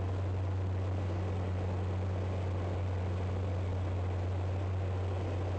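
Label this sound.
airplane engine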